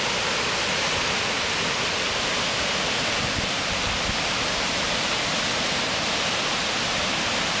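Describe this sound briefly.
Shiraito Falls, many thin streams of spring water falling over a wide cliff into a pool, making a steady, even rush of falling water.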